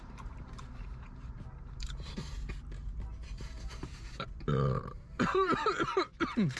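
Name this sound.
burp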